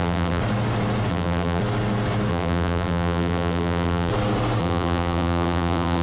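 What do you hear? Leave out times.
Cessna 172's piston engine and propeller running steadily in level cruise, heard inside the cabin.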